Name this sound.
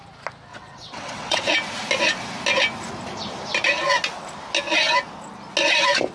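wok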